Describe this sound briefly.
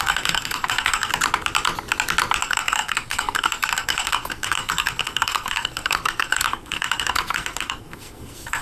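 Fast, continuous typing on a Keychron K4 mechanical keyboard fitted with lubed, filmed Gateron Black Ink v2 linear switches and DSA PBT keycaps on a stainless steel plate, in a tape- and foam-modded case.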